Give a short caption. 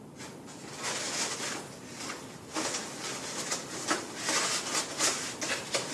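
Stiff paper lamp pieces rustling, scraping and crinkling as they are bent and slotted into one another by hand, on and off, with scattered small crackles.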